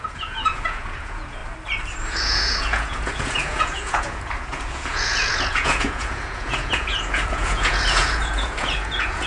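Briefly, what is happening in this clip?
Chickens cheeping and clucking.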